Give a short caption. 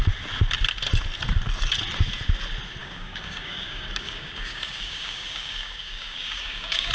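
Hockey skates scraping over rink ice and a stick handling the puck, over a steady hiss.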